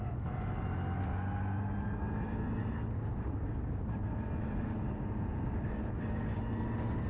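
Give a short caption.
MGA race car's four-cylinder engine heard onboard at racing speed.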